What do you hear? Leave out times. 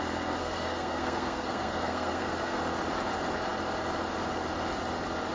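Honda Cross Cub CC110's 109 cc single-cylinder four-stroke engine running steadily at cruising speed, heard from the rider's seat with wind and road noise around the helmet.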